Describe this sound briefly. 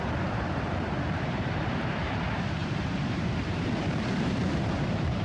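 Rough sea surf breaking and washing over a pebble beach: a loud, steady rush of noise.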